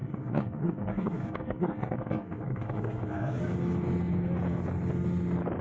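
Speedboat engine running at a steady drone, with wind buffeting the microphone and water rushing past the hull.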